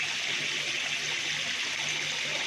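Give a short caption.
Steady rush and splash of water pouring into a clownfish tank of a recirculating aquaculture system, with a faint low hum underneath.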